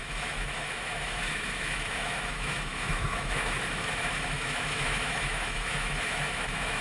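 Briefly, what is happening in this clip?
Yamaha WR125's single-cylinder four-stroke engine running at road speed, with wind rushing over the microphone; the sound grows steadily louder across the stretch.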